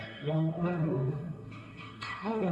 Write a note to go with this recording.
Traditional funeral ceremony in Taiwan, Sony PCM d50 + Soundman OKM II